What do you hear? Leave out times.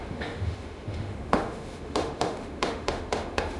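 Chalk writing on a chalkboard: quick runs of sharp taps and short scrapes as each stroke is made, in bursts with brief pauses between words.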